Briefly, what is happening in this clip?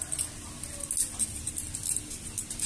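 Soldering iron working a wire joint.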